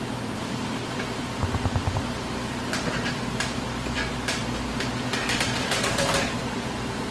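A steady machine hum, with a few low thuds about one and a half seconds in and then a scattered run of sharp clicks and taps that grows busier toward the end.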